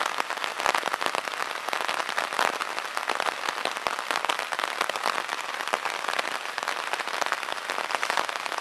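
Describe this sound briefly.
Steady rain falling, a dense, even patter of many small drops.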